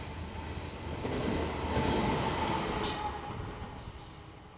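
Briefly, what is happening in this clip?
Diesel-electric freight locomotives running light past on the track.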